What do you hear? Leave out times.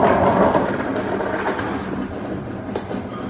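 Countertop blender running, crushing ice and strawberries for a thick protein shake, with a steady rattling churn.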